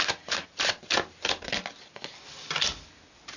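Tarot cards being drawn from a deck and laid down on a wooden tabletop: a run of quick sharp clicks and taps, about three a second, with a lull near the end.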